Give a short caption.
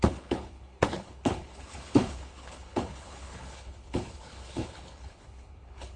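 A blade chopping in repeated sharp strikes.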